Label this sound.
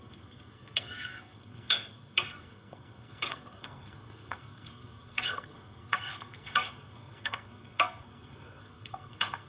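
spoon and pot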